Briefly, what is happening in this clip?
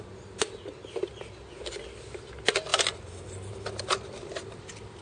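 Handling noise from a plastic RC-car battery holder: scattered sharp clicks and knocks.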